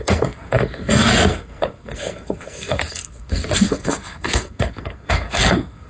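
Fiskars paper trimmer cutting a sheet of patterned paper, then the paper slid off and the trimmer shifted across the desk: scattered clicks and rubbing, scraping noises of paper and plastic.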